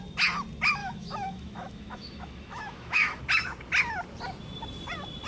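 Young American bully puppy giving short, high-pitched whimpering cries, about a dozen, in quick runs: a burst near the start, another around two and a half to three and a half seconds in, then fainter ones.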